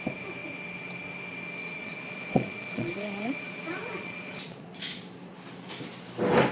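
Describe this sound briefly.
A metal tube cake pan knocking against a cooking pot as it is handled and set down.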